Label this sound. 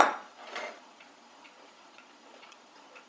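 spoon and bowl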